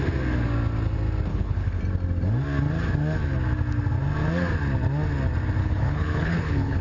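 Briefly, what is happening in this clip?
Snowmobile engine under load in deep powder, its pitch rising and falling over and over as the throttle is worked.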